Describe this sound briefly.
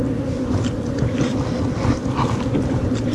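A steady engine drone holding one low pitch throughout.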